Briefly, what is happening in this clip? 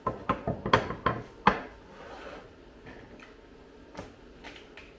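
Blue plastic quick-grip bar clamps clicking and knocking as they are ratcheted tight around a Kydex forming press.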